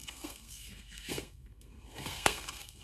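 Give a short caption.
Thin perforated plastic sheet of an AC air deflector being handled and bent, crinkling and crackling in irregular bursts with a few sharp clicks.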